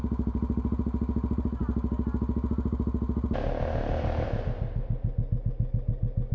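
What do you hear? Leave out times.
Honda trail bike's single-cylinder four-stroke engine running and revving on a steep dirt climb.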